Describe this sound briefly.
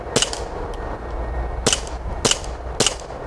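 Remington 1911 RAC CO2 BB pistol firing six semi-automatic shots at an uneven pace, each a sharp crack from the gas release and blowback slide.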